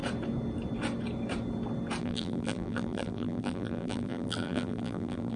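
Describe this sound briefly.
A person chewing a mouthful of coleslaw close to the microphone: faint, irregular crisp crunches of the raw cabbage.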